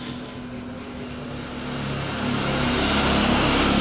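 A passing vehicle, its steady rushing noise growing louder over the last two seconds.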